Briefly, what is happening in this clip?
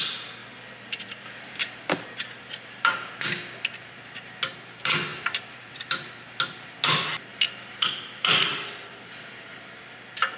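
Hammer striking a steel punch set against the rear axle nut: sharp metallic taps staking the nut's collar so it won't loosen by itself.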